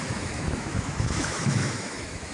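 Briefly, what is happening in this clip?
Small waves breaking and washing up onto a sandy beach in a steady wash that swells and eases, with a few gusts of wind rumbling on the microphone.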